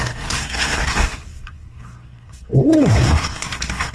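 Wrapping paper rustling and crinkling as it is pulled off a metal pencil tin, with small clicks from handling the tin. It stops briefly, a short hummed 'mm' rises and falls about three seconds in, then the rustling resumes.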